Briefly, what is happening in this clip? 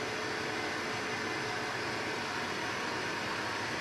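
Canister dust-extraction vacuum running steadily.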